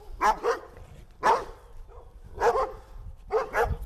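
Dog barking repeatedly in short loud barks, some in quick pairs, about one burst a second.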